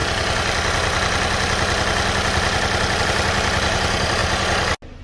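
2012 Mini Cooper's four-cylinder engine idling steadily, cutting off suddenly near the end.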